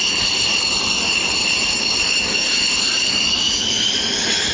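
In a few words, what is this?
jet engine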